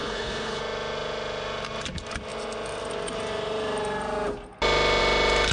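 Hydraulic press pump running with a steady hum while a plastic computer mouse cracks and crunches under the ram about two seconds in. Near the end the pump hum cuts in suddenly louder.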